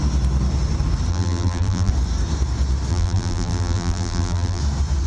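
Sportfishing boat's engines running with a steady low rumble, with wind and water rushing past.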